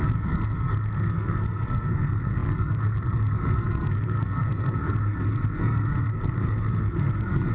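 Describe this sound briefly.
Steady wind rush and road noise on the microphone of a handlebar-mounted action camera on a road bike moving at speed: a constant deep rumble that does not let up.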